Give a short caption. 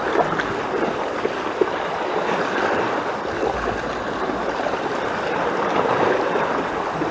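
Calm sea water lapping and sloshing gently against the rocks at the shoreline: a faint, steady wash.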